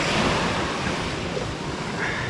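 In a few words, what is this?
ocean waves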